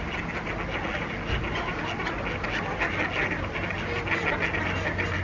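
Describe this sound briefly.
A flock of mallards quacking and calling together in a steady, continuous chorus.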